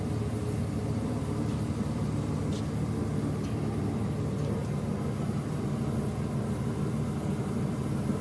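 6.4 L Power Stroke V8 turbo-diesel of a 2008 Ford F-350 idling steadily with its newly replaced twin turbochargers, running smooth and even. A faint click about two and a half seconds in.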